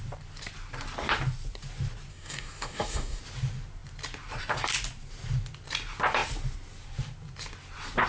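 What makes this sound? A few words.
book pages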